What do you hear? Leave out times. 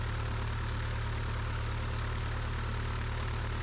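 Cessna 172's piston engine and propeller running steadily at low power while the plane taxis, a constant low drone.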